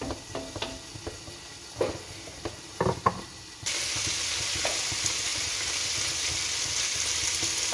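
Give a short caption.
A wooden spatula stirring in a frying pan on the stove, with scattered knocks, scrapes and a few light metal clinks.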